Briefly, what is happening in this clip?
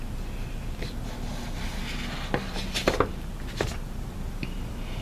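Felt-tip marker drawing on a paper plate: faint scratching strokes, with a few light clicks scattered through.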